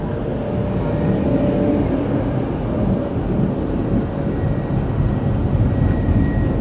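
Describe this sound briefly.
Two-car Tatra KT4D tram rolling past close by on street tracks.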